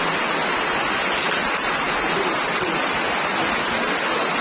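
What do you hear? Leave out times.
Heavy rain falling steadily on leaves and muddy ground, a constant hiss with a few sharper drop taps.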